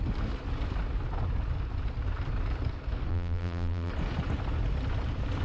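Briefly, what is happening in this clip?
Loud, steady rumble of a moving vehicle with wind buffeting the microphone.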